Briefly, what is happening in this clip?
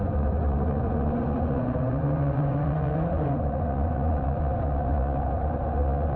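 Yamaha TD1B 250 cc two-stroke twin racing motorcycle engine pulling hard on track.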